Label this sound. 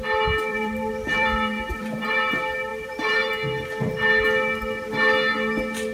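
church bell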